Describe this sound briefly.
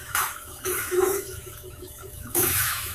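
Metal spoon stirring thick chicken curry in a steel kadai: three wet, sloshing scrapes.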